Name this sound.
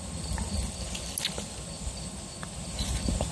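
insect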